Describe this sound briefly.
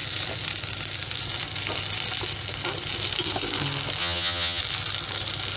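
Floured cod fillet frying in oil in a pan.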